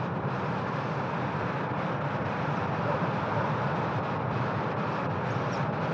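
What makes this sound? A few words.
traffic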